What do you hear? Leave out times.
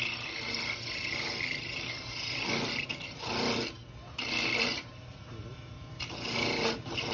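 Motor-driven coconut grater (kudkuran) shredding coconut meat as a half shell is pressed against its spinning toothed head.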